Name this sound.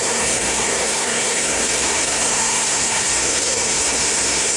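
press brake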